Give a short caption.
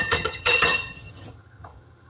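Cake batter being mixed in a glass bowl.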